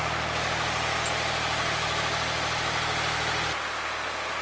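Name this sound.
tractor engine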